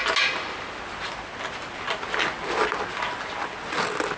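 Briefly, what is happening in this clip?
Wrench working the exhaust-carrier bolts on the crankcase, giving short sharp metal clicks and clinks in irregular clusters.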